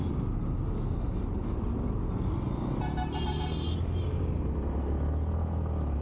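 Yamaha MT-15 motorcycle riding in town traffic: steady engine and road rumble that grows deeper and stronger as the bike pulls away, about two and a half seconds in. A vehicle horn toots for about a second near the middle.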